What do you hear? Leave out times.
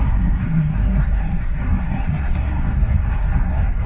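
Volvo B9TL double-decker bus in motion, heard from the upper deck: its diesel engine and drivetrain give a loud, steady low drone.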